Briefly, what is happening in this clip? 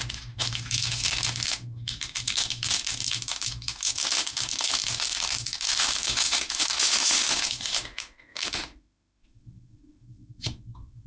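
Trading card packs being handled: foil wrappers torn and crinkled.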